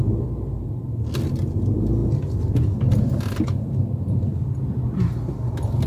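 Steady low rumble of a car's engine and tyres heard from inside the moving car, with a few brief faint clicks.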